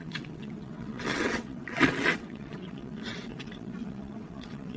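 Noodles being slurped from a bowl of hot and sour soup: two hissing slurps a little after a second in, the second the louder, then a fainter third about a second later.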